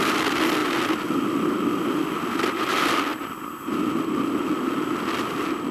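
Wind rushing over the microphone of a camera mounted on a hang glider in flight: a steady, noisy rumble that dips briefly about three and a half seconds in.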